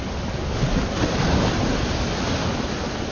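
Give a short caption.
Ocean surf.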